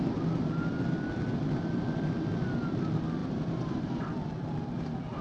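Police car siren on a slow wail, heard from inside the cruiser over steady engine and road rumble at highway speed. The tone climbs, holds, slides back down, and starts climbing again near the end.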